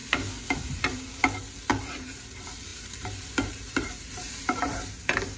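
Black plastic spoon stirring diced onion in a nonstick frying pan, knocking and scraping against the pan about twice a second. Under it, the onion sizzles steadily as it fries in a little oil.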